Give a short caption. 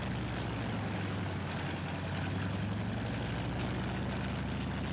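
Ilyushin Il-14T's Shvetsov ASh-82T radial piston engine running steadily during a ground run-up, a heavy drone whose tone slowly wavers up and down.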